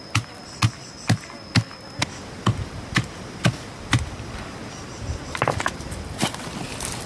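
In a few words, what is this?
mortar and pestle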